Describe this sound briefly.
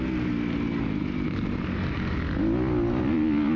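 Dirt bike engine on a motocross track, revving up and down as the rider works the throttle and shifts.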